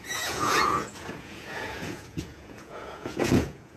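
A man breathing and moving about with rustling, then a single sharp knock about three and a half seconds in.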